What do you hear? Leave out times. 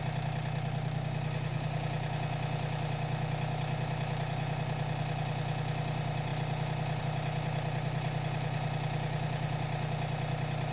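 John Deere 770 compact tractor's three-cylinder diesel engine idling steadily.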